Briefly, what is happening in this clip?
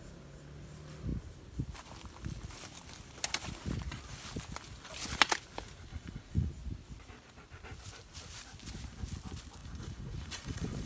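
German shepherd panting, with footsteps crunching through dry leaf litter and undergrowth and a few sharp snaps of twigs.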